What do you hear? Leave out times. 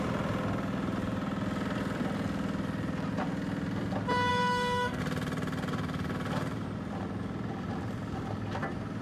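Swing yarder's engine running steadily while the grapple carriage travels down the skyline.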